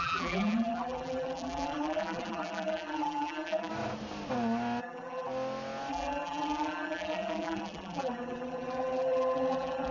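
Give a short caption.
In-car sound of a BMW E30 rally car driven hard on a stage. The engine pulls up through the revs, with sharp drops at each upshift.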